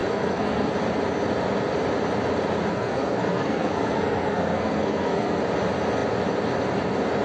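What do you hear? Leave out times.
Loud, steady machinery din of a ship's engine room, a constant noise with a few steady hums running through it. A few faint clicks are heard now and then.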